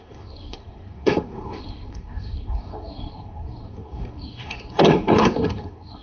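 Sharp snaps from hand work on the washer pump's wiring: one about a second in, then two louder ones close together about four and a half seconds in. Faint bird chirps repeat in the background.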